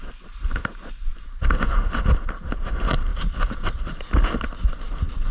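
Footsteps crunching through dry leaf litter and brushing through undergrowth, with irregular twig and leaf crackles that grow much busier about one and a half seconds in, over a low rumble on the microphone.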